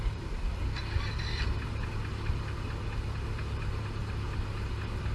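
Vehicle ferry's engine running steadily with a regular ticking knock as the ferry comes in to shore.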